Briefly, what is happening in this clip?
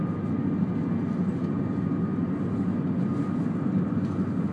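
Cabin noise of a 200 series Shinkansen train running at speed.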